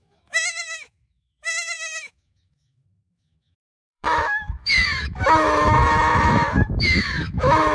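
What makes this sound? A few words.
goat, donkey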